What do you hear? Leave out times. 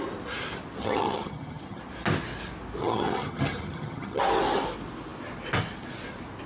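Burpee mule kicks done over and over.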